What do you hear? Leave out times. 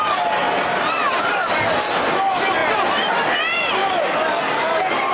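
Arena crowd at a boxing match, heard through the fight broadcast: a steady din of many voices with scattered shouts and a few sharp knocks.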